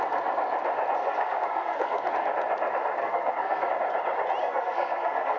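G-scale model freight train cars rolling past close by: a steady, rapid clatter of wheels over the track.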